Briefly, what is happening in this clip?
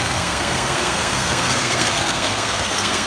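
Model trains running past on the layout track: a Bachmann Class 92 with container wagons and a Jouef Eurostar set.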